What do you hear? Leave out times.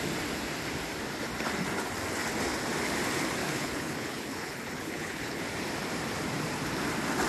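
Sea waves washing against the shore, with wind blowing on the microphone.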